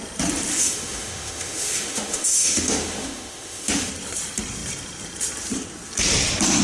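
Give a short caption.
Aikido throws: bodies and hands slapping down on tatami mats in breakfalls.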